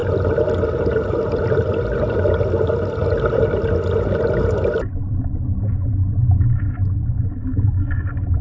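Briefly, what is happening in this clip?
Rushing stream water heard underwater through a camera's waterproof housing: a steady, muffled wash that changes abruptly in loudness and tone several times.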